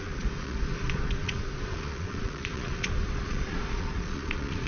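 Scattered light metallic clicks and ticks from a boring-bar cutter being adjusted by hand in a micrometer setting tool, over a steady low hum.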